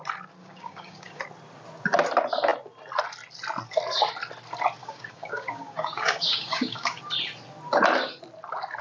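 Dishes being washed by hand in a basin of water: irregular sloshing and splashing, with knocks of a cup and a metal pot against the basin, loudest about eight seconds in.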